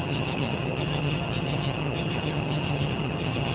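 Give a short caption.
Night insect chorus.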